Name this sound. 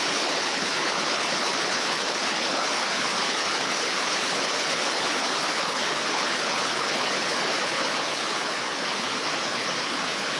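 fountain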